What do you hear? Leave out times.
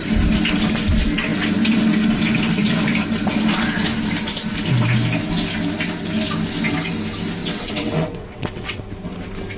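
Water running from a kitchen tap into a sink as hands are washed under it, with small splashes.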